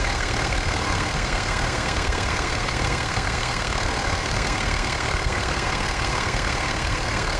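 A faint steady mechanical hum, with a couple of faint clicks from plastic push-in retainers being pried out of a truck's plastic wheel-well liner.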